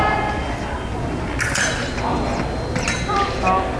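Fencing foils striking together: a sharp metallic click with a brief ring about one and a half seconds in, and another about three seconds in, over background voices.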